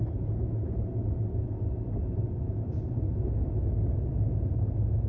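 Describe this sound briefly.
Concrete mixer truck running with a steady low rumble and drone.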